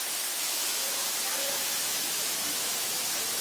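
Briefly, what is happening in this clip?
Waterfall crashing down onto rock: a steady, unbroken rush of falling water.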